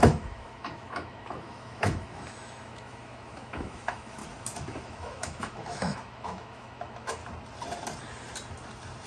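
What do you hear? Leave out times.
Scattered clicks and knocks of hand tools and small engine parts being handled.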